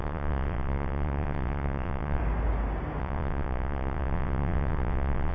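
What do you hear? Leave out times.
Booming car stereo, its deep bass heard from outside.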